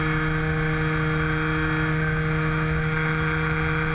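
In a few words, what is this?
RC airplane motor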